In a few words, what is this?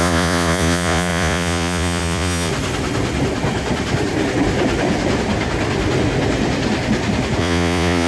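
steam train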